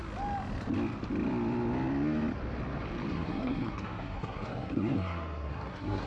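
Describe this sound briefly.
Husqvarna TE150 two-stroke enduro motorcycle engine revving up and down constantly as the rider works the throttle at low trail speed.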